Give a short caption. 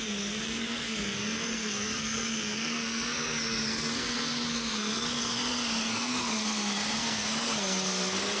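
International 1486 super stock pulling tractor's turbocharged diesel engine running flat out under load during a pull, with a high turbo whine over the engine note.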